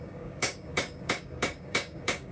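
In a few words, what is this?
hammer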